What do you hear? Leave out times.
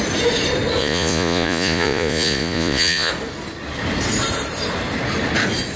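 Georgia Central Railroad freight train's covered hoppers and boxcars rolling past: a steady rumble of steel wheels on rail, broken by clacks over the rail joints and brief high metallic wheel squeals.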